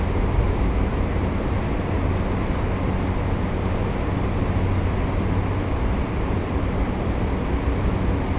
Norway, Oslo, Oslo opera house, Air Conditioning, Den Norske Opera & Ballett, Binaural